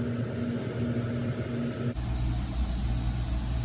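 Steady low machine hum, its tone changing abruptly about halfway through.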